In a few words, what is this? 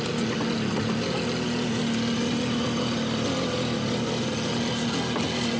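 boat engine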